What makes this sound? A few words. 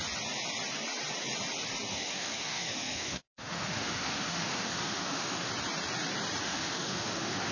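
rainstorm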